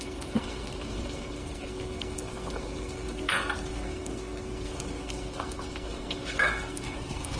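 Eggs and tomatoes frying in a nonstick pan, a low steady sizzle with a faint hum under it. Two sharp knocks come about three and a half and six and a half seconds in, and a spatula works in the pan near the end.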